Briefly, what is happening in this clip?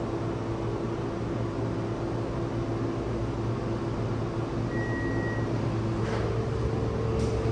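Otis hydraulic elevator car travelling between floors.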